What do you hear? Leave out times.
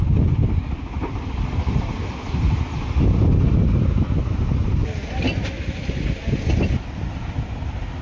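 Tractor engine running with a steady drone while the hydraulic tipping trolley rises.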